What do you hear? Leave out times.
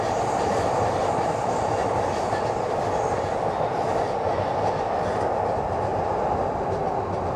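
Electric passenger trains running through the station tracks.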